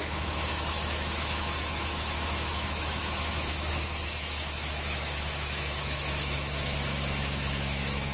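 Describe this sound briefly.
Sawmill engine running steadily while no cut is under way.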